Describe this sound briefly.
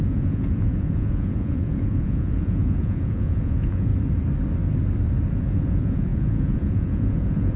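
Steady low rumble of engine and airflow noise inside the cabin of an Airbus A320neo climbing after takeoff, heard from a window seat over the wing, with a few faint rattling ticks.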